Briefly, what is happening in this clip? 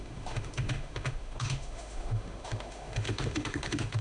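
Typing on a computer keyboard.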